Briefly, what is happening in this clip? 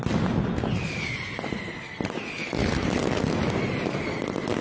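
Mascletà firecrackers going off in a dense, continuous barrage of sharp bangs, with whistling rockets falling in pitch cutting through again and again.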